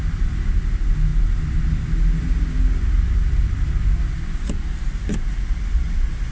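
Steady low rumble with an even hiss, and two short sharp clicks about four and a half and five and a half seconds in.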